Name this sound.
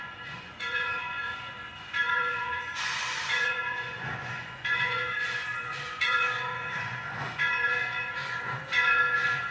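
locomotive bell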